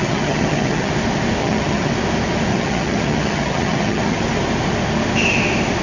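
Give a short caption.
CC 206 diesel-electric locomotive idling with a steady hum while standing at the platform.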